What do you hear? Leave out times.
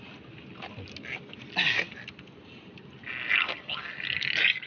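Handling noises in a small wooden fishing boat as a large grouper caught on a handline is unhooked: scattered sharp clicks and knocks over a steady background hiss.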